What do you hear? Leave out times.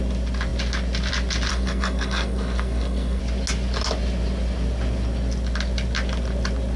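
Cats chewing dry kibble from a plastic tub.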